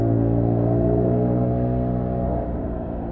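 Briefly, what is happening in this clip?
Zontes U1 125's single-cylinder 125 cc engine through its stock exhaust, heard from the rider's seat while riding. The revs climb, fall away and climb again as the bike accelerates and eases off.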